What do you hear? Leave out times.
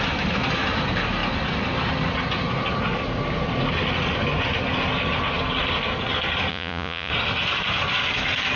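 Farm harvest machinery running steadily, with a continuous low rumble and dense mechanical rattling and clatter.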